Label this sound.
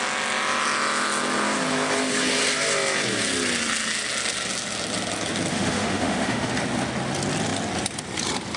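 truck engine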